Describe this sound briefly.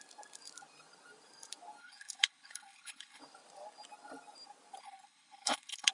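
Small scissors cutting thin wooden popsicle sticks, with scattered light clicks and taps of sticks being handled on a tabletop.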